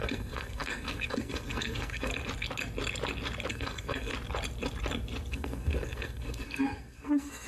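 Close-miked chewing of a mouthful of food with the mouth closed: a dense run of small clicks from the mouth, with two louder mouth sounds near the end.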